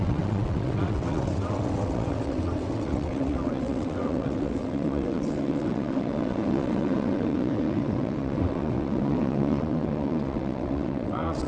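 A field of winged sprint cars' V8 engines running together at low speed as they roll around a dirt oval before a start, a steady, loud engine drone.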